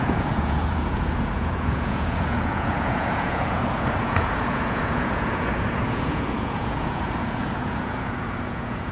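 An electric 2016 Tesla Model S passes by, heard only as tyre and road noise swelling and fading, with no engine sound, over a steady low street-traffic hum. A single click sounds near the middle.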